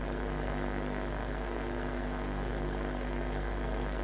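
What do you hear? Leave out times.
Steady electrical mains hum: a low drone with a stack of even, unchanging tones above it.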